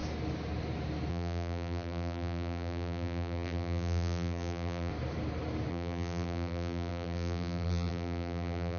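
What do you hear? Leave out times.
Steady low machine hum with a faint constant whine above it, with a few brief knocks and scrapes as the panels are handled.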